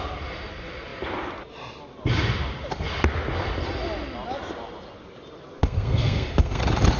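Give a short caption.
Weightlifting training-hall ambience: voices talking in a large echoing hall, broken by repeated sharp thuds and clanks of Eleiko bumper-plate barbells being dropped and set down on lifting platforms.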